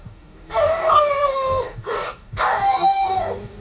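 A woman screaming twice: two long, high screams, each held for about a second and dropping in pitch as it breaks off, over a low rumble.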